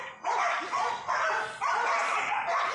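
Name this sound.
dog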